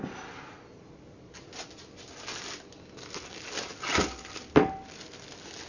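Plastic cling wrap crinkling as it is peeled off a block of cream cheese, then a thud as the block drops into a glass mixing bowl, followed by a short ringing glass clink. A steady hiss starts near the end.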